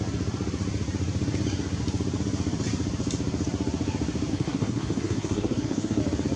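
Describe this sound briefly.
A nearby engine idling steadily with a fast, even pulse.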